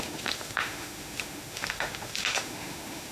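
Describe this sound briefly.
Irregular small clicks and crackles of a plastic sausage wrapper being squeezed and handled as raw sausage is pushed out of it into a mixing bowl.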